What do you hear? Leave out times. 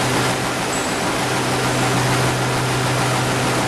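W+D 410i envelope converting machine running in production: a steady rushing machine noise with a constant low hum underneath.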